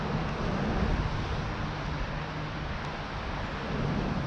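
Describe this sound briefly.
Steady wind noise on an action camera's microphone, mixed with tyre hiss from a bicycle riding on wet pavement.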